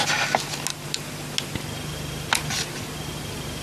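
A few short, sharp clicks over a faint rustle, the loudest about two and a half seconds in.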